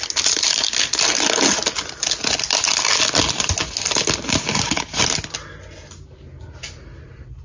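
The foil wrapper of a Monopoly Prizm NBA trading card pack being torn open and crinkled by hand, a dense crackle of many small crinkles that stops about five seconds in.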